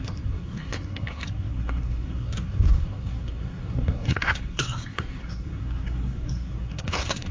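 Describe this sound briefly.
Aluminium foil crinkling and rustling as a foil food packet is opened and handled.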